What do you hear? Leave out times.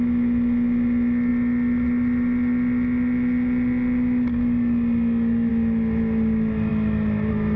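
Sport motorcycle's inline-four engine running at a steady cruising speed, picked up by a camera on the bike with wind rushing past.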